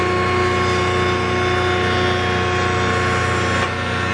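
Grizzly G0858 8-inch jointer with a helical cutterhead, running free with no wood in the cut: a steady hum with several fixed tones.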